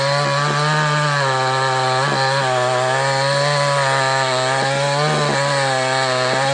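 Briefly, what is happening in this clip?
Two-stroke petrol chainsaw running at high revs as it cuts through a felled tree trunk.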